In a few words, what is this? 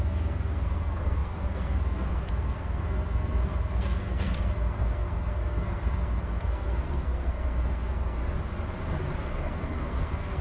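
knife chopping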